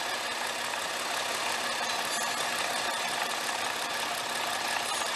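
Ford Fusion V6's electric radiator cooling fan running steadily over the idling engine, switched on by jiggling the fan module's connector. It cuts in and out with a loose contact in that plug, which has let the engine overheat.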